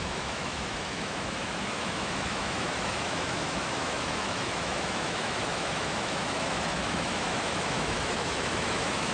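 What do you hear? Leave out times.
Rushing water of a waterfall and rocky stream, a steady hiss that grows gradually louder.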